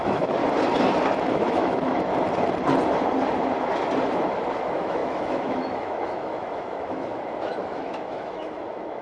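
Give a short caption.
Class 59 diesel locomotive with an EMD two-stroke V16 engine rolling slowly past at close range. The engine runs steadily, the wheels click a few times on the track, and the sound fades slowly as the locomotive moves away.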